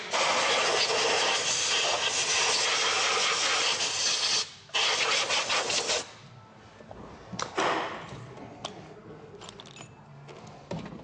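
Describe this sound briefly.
Compressed-air blow gun blasting sand out of an engine bay: a few short puffs.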